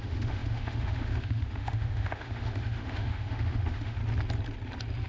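Mountain bike rolling over a loose gravel track: tyres crunching stones, with many small clicks and rattles from the bike, under a steady low rumble of wind and vibration on the bike-mounted camera's microphone.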